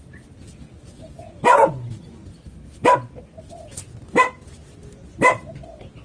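A dog barking four times, about a second and a half apart.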